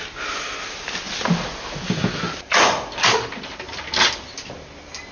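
Wooden door being unlocked and opened: some soft handling noise, then three sharp clicks and knocks from the lock and latch, the first the loudest.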